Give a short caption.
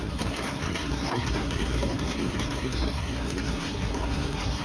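Steady rain falling outside an open screen door, with light pattering and scattered drips.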